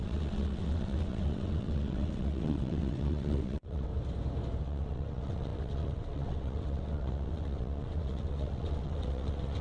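Steady low rumble of a bus's engine and road noise heard from inside the moving bus, with a brief dropout about four seconds in.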